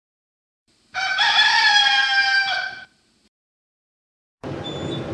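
A rooster crowing once: a single long call of about two seconds. Near the end, the steady background hum of an elevator car begins.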